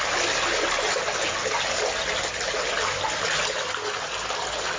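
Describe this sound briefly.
Water gushing steadily from a pump's corrugated discharge hose into a flood test tank as it fills.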